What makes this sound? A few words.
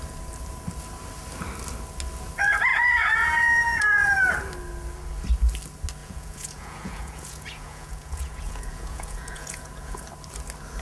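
rooster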